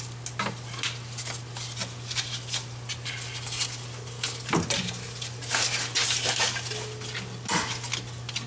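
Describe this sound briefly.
Scattered faint clicks and clinks of hands working plastic electrical connectors loose around a transfer case, over a steady low hum.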